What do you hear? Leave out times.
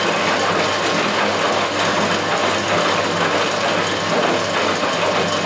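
1964 Miele Automatic 416 washing machine.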